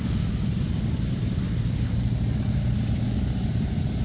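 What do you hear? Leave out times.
An engine running steadily at a constant speed: a low, even drone with no revving.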